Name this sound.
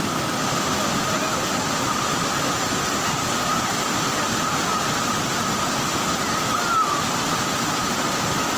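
waterfall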